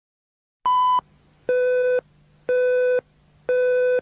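Countdown beeps of a Russian TV tape-leader slate: one short higher beep about a second in, then three longer, lower beeps, one a second. A faint low hum runs between the beeps.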